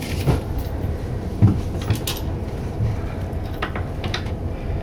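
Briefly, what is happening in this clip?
Inside a double-deck passenger coach standing at a station stop: a steady low hum with scattered knocks and clicks.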